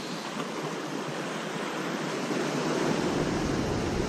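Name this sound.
ocean waves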